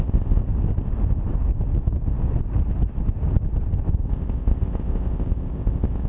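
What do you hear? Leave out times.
Steady wind rumble on a GoPro's microphone while skiing down a groomed run at speed.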